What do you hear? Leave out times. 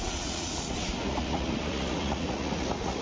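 Tejas Rajdhani Express passenger train passing along the platform.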